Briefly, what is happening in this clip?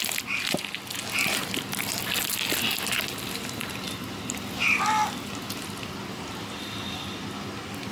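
A hand kneading and squeezing the fibrous, juicy pulp of ripe palmyra palm fruit in a stainless steel bowl.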